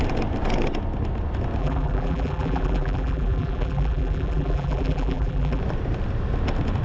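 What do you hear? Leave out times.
Wind buffeting the microphone over a steady low rumble of vehicle travel, with rapid crackling pops throughout.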